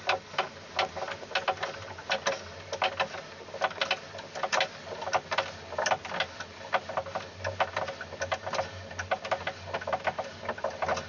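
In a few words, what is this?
scissor lift mechanism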